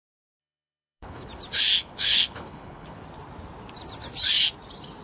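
A songbird singing, starting about a second in. Each phrase is a few quick, high down-slurred notes followed by two harsh, buzzy notes, and the phrase comes twice, with a third beginning at the end.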